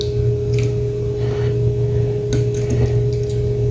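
A few faint clicks of alligator clips and wires being handled, over a steady low hum and a thin steady tone.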